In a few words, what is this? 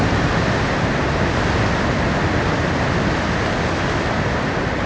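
ocean waves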